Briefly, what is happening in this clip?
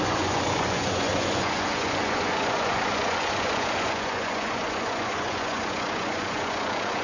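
MQ-8 Fire Scout unmanned helicopter hovering.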